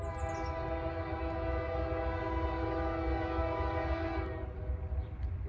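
Air horn of the approaching Union Pacific freight's lead locomotive, sounding a multi-note chord over a low rumble. One long blast lasts about four and a half seconds, and a second long blast starts about a second after it ends: the opening of a grade-crossing horn signal.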